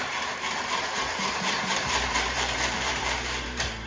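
Tupperware SuperSonic Chopper, a hand-pulled cord chopper, worked rapidly to chop half an onion: a fast whirring and rattling of the spinning blades that stops shortly before the end.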